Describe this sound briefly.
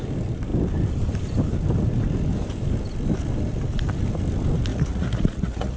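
Mountain bike rolling fast along a dirt trail: a steady low rumble of tyres and wind, with scattered clicks and rattles from the bike.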